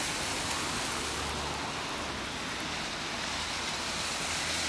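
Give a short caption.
Steady hiss of rain on wet pavement, with cars passing on the wet road: each pass is a swelling tyre hiss with a low rumble that rises and fades.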